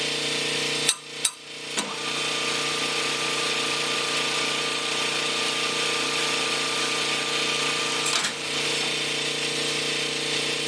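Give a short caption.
Sunnen connecting-rod honing machine running with a steady hum as a connecting rod's big end is stroked back and forth on the spinning, oiled hone mandrel to bring the bore round and to size.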